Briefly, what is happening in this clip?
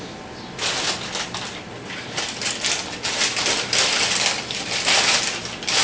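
Dense crackling and fizzing from an egg soaking in a glass of vinegar: carbon dioxide bubbles popping as the acetic acid dissolves the calcium carbonate shell.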